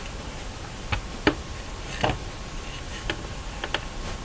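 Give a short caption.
Scattered light clicks and taps, about nine in all at irregular intervals, from hands handling a clear acrylic stamp block and a folded paper card.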